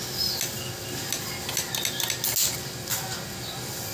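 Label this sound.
hand tools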